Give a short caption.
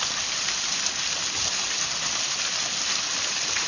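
Small waterfall pouring down a stacked-stone wall and splashing onto the rocks below.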